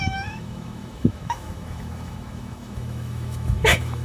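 A domestic cat meows once, a short wavering meow right at the start, over a steady low hum. A brief rustling knock comes just before the end.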